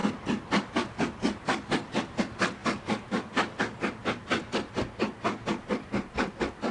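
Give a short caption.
A train of passenger coaches rolling past close by, first a loud rush of wheel and rail noise.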